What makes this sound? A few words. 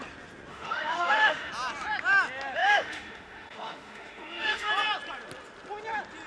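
players shouting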